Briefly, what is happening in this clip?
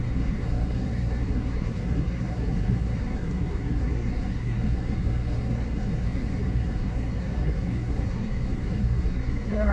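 Steady low machine rumble and hum, running evenly without change.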